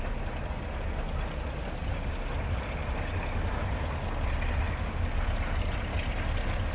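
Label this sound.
diesel locomotive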